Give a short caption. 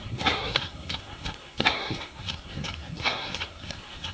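A runner's footsteps on a path in a steady, even rhythm, picked up by a body-worn action camera, over a low rumble.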